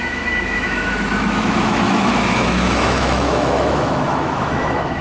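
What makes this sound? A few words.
ambulance siren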